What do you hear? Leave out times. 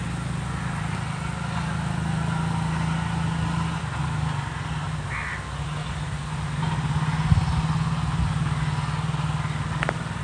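Steady low hum of an engine running.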